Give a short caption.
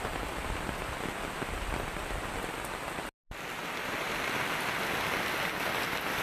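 Heavy rain falling steadily, pattering on the flysheet tarp overhead and the forest around.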